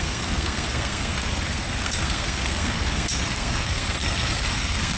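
Felt-tip marker working on a painted board: a few brief scratchy ticks over a steady hiss and low hum.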